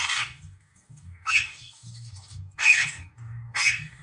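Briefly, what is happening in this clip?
Indian ringneck parakeets squawking.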